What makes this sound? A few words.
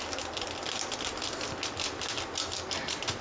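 spice sachet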